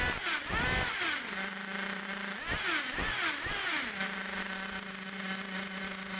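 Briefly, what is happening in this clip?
SH .21C two-stroke nitro glow engine in a 1/8 scale buggy, running on the bench.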